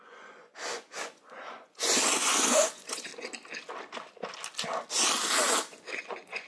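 A man slurping instant ramen noodles off chopsticks: two long, loud slurps, about one and a half seconds in and again about four and a half seconds in, with shorter sucking mouth noises between.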